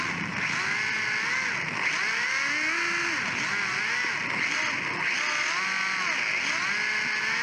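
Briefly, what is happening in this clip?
Electric motor and gear drivetrain of a Sakura D4 1/10-scale RC drift car, heard up close from on the chassis, whining and repeatedly rising and falling in pitch with the throttle over a steady hiss.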